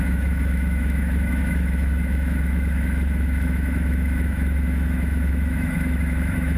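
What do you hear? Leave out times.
Motorcycle riding at steady highway speed: the engine runs evenly under a loud rush of wind on a low-mounted action camera.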